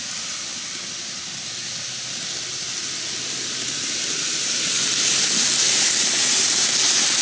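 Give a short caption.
N-gauge model electric trains running on curved double track: a high, steady rushing hiss of the small wheels and motors on the rails.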